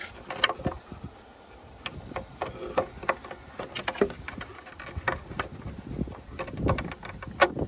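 Scattered plastic clicks and knocks as a tail-light bulb socket is worked into its housing to line up its grooves. A sharper click comes near the end as the socket goes in.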